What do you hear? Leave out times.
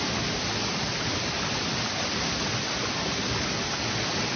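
Steady rushing of the Summerhill Force waterfall: an even, unbroken wash of falling water.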